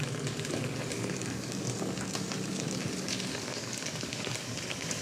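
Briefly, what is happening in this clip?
Oil sizzling and crackling steadily in a frying pan on a gas stove, with many small pops.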